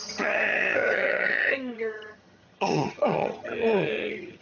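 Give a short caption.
Improvised wordless voices of an experimental vocal chorus. A hissing breath comes first.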